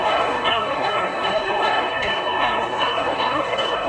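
MTH Premier O gauge Seaboard Centipede diesel locomotives running past on the model layout. They make a steady rolling and running noise with a light, regular ticking about two or three times a second.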